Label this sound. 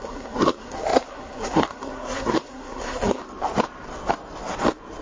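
chewing frost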